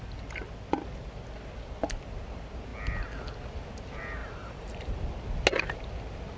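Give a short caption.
A steel ladle clinks sharply against a steel bowl and pot a few times as curry is scooped.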